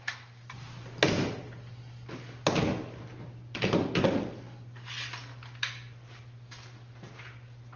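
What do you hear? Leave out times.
Plastic quick-release bar clamps being released and taken off a glued wooden stool frame: a string of separate clicks, clacks and knocks of clamps and wood over a steady low hum.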